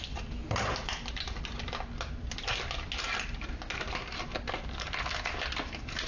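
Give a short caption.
Irregular clicking, tapping and clattering of plastic parts and utensils at a Cuisinart Complete Chef food processor as Velveeta cheese is worked through its disc, with a steady low hum underneath.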